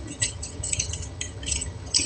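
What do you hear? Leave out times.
Shiny ribbon rustling in short, irregular scratches as the petals of a folded-ribbon flower are adjusted with metal tweezers.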